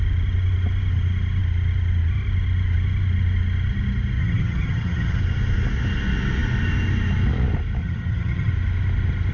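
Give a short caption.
Motorcycle engine running at low road speed, heard from on the bike over a steady low rumble.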